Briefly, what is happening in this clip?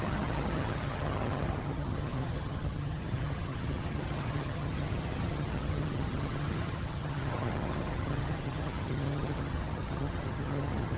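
Wind rushing over the microphone of a camera flying with a paraglider: a steady, dense rush of airflow, heaviest in the lows, swelling and easing slightly.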